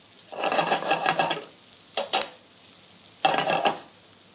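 Flour-dusted pork fillet medallions searing in butter in a frying pan over high heat: a steady sizzle, with three louder bursts of sizzling and scraping as a utensil shifts the pieces in the pan, the first lasting about a second.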